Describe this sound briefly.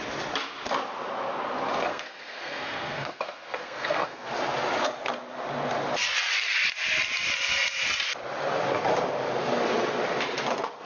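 Skateboard wheels rolling over a concrete car-park floor, broken by repeated clacks and knocks of the board from tricks and landings.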